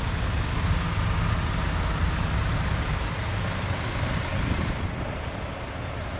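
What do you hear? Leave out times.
Street traffic noise: motor vehicles running nearby, a steady low rumble.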